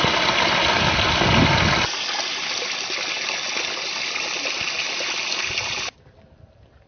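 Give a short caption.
A small spring waterfall spilling from a rock ledge and splashing onto stones: a steady rush of falling water.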